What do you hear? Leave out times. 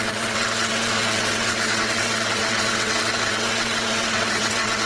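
Husqvarna 500-series battery blade edger running steadily, its electric motor whining over the hiss of the blade cutting the grass edge along a concrete sidewalk.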